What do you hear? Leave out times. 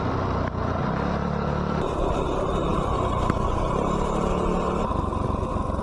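Modified Coleman mini bike's small single-cylinder four-stroke engine with a header pipe, running steadily under way at riding speed. The engine note changes pitch several times.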